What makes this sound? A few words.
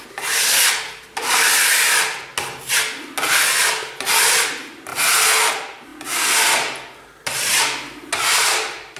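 putty knife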